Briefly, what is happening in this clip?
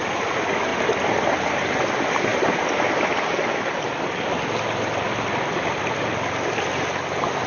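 Shallow river running over rocks and pebbles: a steady rush of flowing water.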